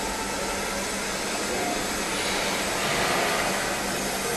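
Steady, loud industrial din of a steel fabrication shop floor: a continuous hiss-like roar of machines and air, growing a little brighter and hissier about halfway through.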